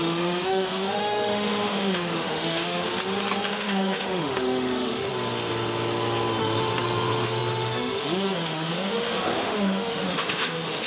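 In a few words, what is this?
vacuum cleaner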